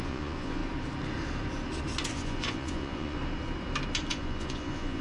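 Metal bracket and its plastic retaining clips being worked by hand, giving about half a dozen sharp clicks and knocks. Under them runs a steady low machinery rumble.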